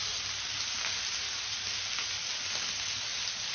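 Meat and vegetable skewers sizzling on a hot steel fire plate: a steady hiss with a few faint crackles.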